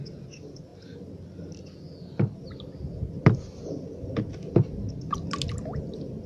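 A few sharp clicks and light taps from a small shell being handled in the fingers, with a quick run of fainter ticks afterwards, over a low rumbling handling noise.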